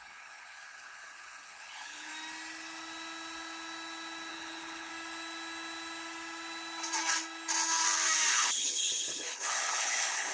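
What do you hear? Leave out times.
Hand-held rotary tool (moto tool) with a drill bit whining at speed.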